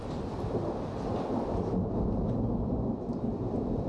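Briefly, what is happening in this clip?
Rain falling steadily.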